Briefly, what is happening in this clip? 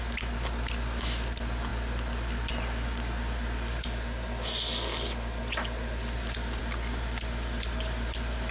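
Close-miked eating of jjamppong noodles.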